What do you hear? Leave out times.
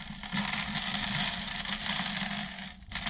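Plastic pieces of a V-Cube 6x6 clicking, rattling and scraping as the cube is pulled apart by hand, loose pieces dropping and clattering onto the table.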